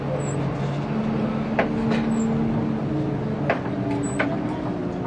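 Scania K360IB bus engine running at low speed, heard from inside the cabin as a steady low hum that drifts slightly in pitch, with a few sharp knocks scattered through it.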